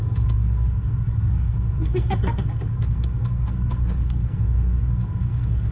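Soft kissing smacks as a baby's hand and cheek are kissed, heard as scattered short clicks over a steady low rumble. A brief squeaky vocal sound comes about two seconds in.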